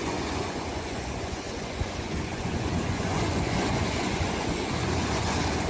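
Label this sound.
sea waves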